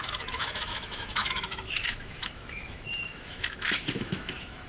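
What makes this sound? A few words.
shotgun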